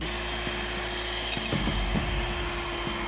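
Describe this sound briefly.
Electric hand mixer running steadily, its twin wire beaters whipping cream with powdered sugar.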